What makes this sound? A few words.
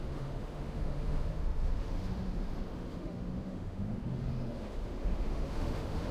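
outboard motor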